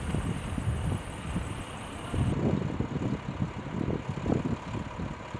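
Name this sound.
snowplow truck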